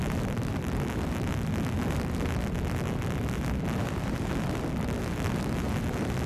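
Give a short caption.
A car driving steadily along a paved highway: constant low rumble of tyres and engine mixed with wind noise on the microphone.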